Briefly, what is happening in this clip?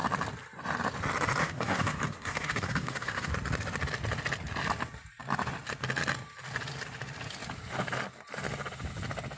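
A homemade remote-controlled snow-plow robot on chained tires drives and pushes snow with its steel blade. Its drive runs with a buzzing sound mixed with scraping and grinding, and briefly stops several times.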